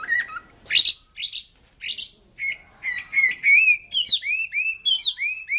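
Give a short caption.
Chinese hwamei singing.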